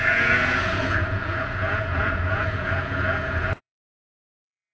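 Snowmobile engine running with a steady engine note, picked up on the rider's helmet camera. It cuts off abruptly about three and a half seconds in, leaving silence.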